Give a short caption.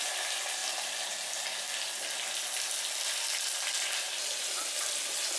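Sliced onions sizzling in hot oil in an aluminium pressure cooker as they sauté, with short scrapes of a wooden spatula stirring them. The sizzle slowly gets quieter.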